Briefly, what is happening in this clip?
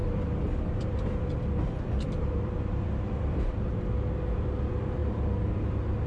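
Sherp amphibious ATV's diesel engine and drivetrain running steadily under load, heard from inside the cab, a constant drone with a steady whine, while it drives across broken ice and shallow water.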